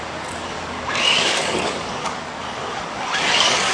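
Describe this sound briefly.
Radio-controlled off-road car driving on a gravel dirt track.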